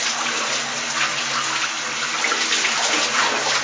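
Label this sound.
running water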